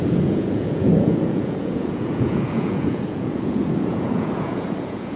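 Thunder rumbling: a long, low rolling rumble that swells to its loudest about a second in, then slowly dies down.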